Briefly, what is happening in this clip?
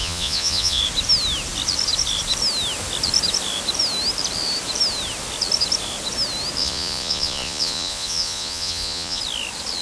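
Many small birds chirping and singing together in a dense, continuous chorus over a low rumbling noise.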